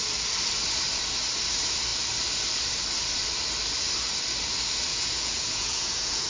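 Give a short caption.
Smash-burger patties sizzling steadily on a hot griddle.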